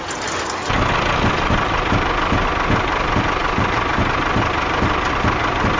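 A small motor running like an idling engine: a steady whine over a regular low thumping, about two to three beats a second, setting in about half a second in after a brief hiss.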